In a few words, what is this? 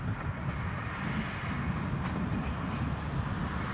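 train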